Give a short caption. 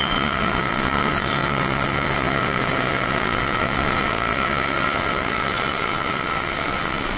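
Motorcycle engine and road noise picked up by a helmet-mounted action camera's microphone, the engine pitch rising and falling as the bike speeds up and slows in traffic. A steady high whine runs underneath.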